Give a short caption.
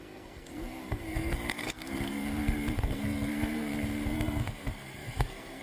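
Dirt bike engine heard from a camera mounted on the bike, with wind buffeting the microphone.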